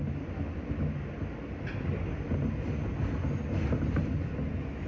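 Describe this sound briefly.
R160B Siemens subway train running steadily along the line, heard from inside the car. There is a continuous rumble of wheels on rail, with a few sharp clicks scattered through it.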